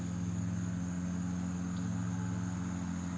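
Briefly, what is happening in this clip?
Steady low engine hum with a slow, even pulsing, and a thin high steady whine above it.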